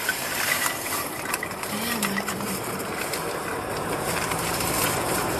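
Road and tyre noise of a moving car heard inside its cabin, with faint rattles and a brief wavering tone about two seconds in.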